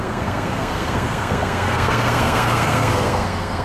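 City traffic ambience: a steady wash of road noise, with a vehicle passing and growing louder for a second or so in the middle.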